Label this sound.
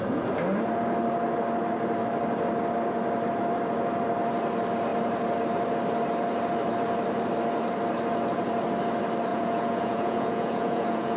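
milling machine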